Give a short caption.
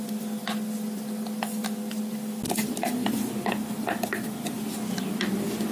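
Wooden spatula scraping coarsely chopped green chillies out of a glass chopper bowl into a glass bowl. Light clicks and taps of wood on glass come now and then.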